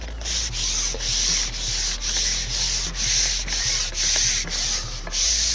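Rhythmic rubbing, about two and a half strokes a second, stopping near the end.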